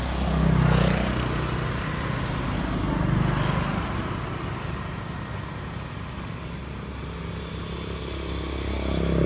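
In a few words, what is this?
vehicle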